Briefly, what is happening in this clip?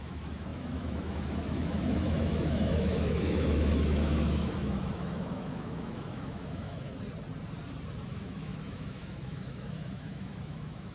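Steady background of distant road traffic.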